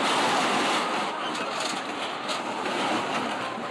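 Excavator engine running steadily at a demolition site, with scattered knocks and clatters of debris.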